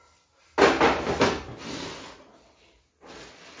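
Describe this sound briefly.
Clear plastic wrapping crinkling and rustling as a packed embroidery machine and its parts are unwrapped and lifted out of a cardboard box, in uneven bursts of handling noise.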